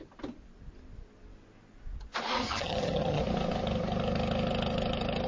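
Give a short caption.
Peugeot 206 with an aftermarket Magnaflow exhaust started warm.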